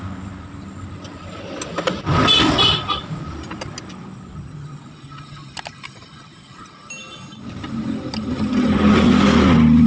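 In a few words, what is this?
traffic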